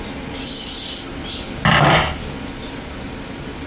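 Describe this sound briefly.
Fillet knife and tools handled on a plastic cutting board: a few light knocks, a brief scrape.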